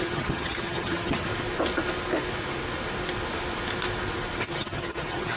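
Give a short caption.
Kitten gnawing a raw cabbage head: scattered crisp crunches and clicks of its teeth on the leaves.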